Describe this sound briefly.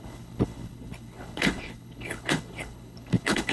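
Handling noise as a hand moves the phone and a plush toy on bedding: irregular sharp clicks and taps with short rustles.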